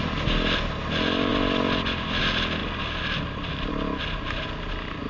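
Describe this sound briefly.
Dirt bike engine running under way on a gravel trail. Its pitch rises and falls with the throttle and gear changes.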